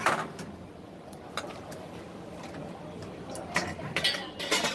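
Clatter of stainless steel pots, lids and a ladle at a hawker stall: a sharp clank just after the start, a couple of lighter clinks, then a run of clanks near the end, over a steady background hubbub.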